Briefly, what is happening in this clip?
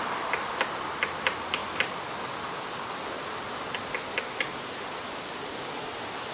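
A steady, high-pitched chorus of insects trilling without a break.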